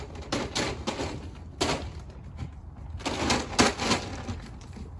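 Horse feed bag rustling in a few irregular bursts as donkeys nose and tug at it. The loudest burst comes a little after three seconds in.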